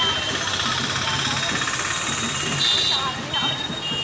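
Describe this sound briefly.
Busy street crowd noise: people's voices chattering over motor traffic, with several short vehicle-horn toots.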